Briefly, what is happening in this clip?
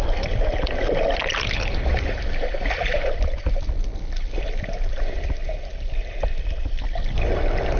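Water churning and bubbling against a camera as it breaks the surface and goes under, with sharp knocks and splashes.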